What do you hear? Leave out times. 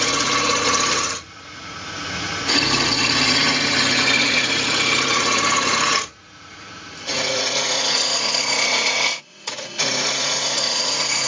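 Roughing gouge cutting a spinning spindle blank on a wood lathe, taking it from square toward round: a loud, rough, noisy cutting sound over the lathe's steady low hum.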